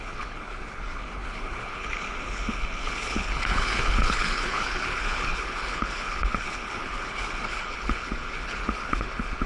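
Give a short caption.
River water rushing through a rapid around a kayak, with several sharp splashes from paddle strokes and chop against the boat.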